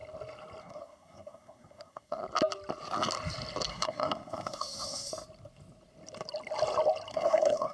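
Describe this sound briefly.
Underwater scuba breathing through a regulator.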